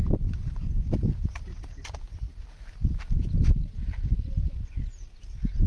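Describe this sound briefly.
Wind buffeting a phone microphone: a low rumble that rises and falls in gusts, with a few sharp clicks.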